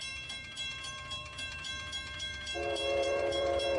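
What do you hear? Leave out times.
Grade-crossing warning bell ringing steadily as a diesel locomotive approaches and sounds its horn for the crossing: two long blasts, a short one and a final long one, over a growing engine rumble.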